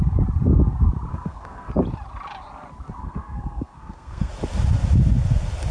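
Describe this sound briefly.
A flock of sandhill cranes calling, rattling and rolling, over a heavy, gusting low rumble of wind on the microphone.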